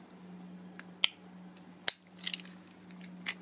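A small white plastic USB wall charger being pried open by hand. Its plastic gives sharp clicks and cracks as the plug end comes off the housing, the loudest about two seconds in, over a faint steady hum.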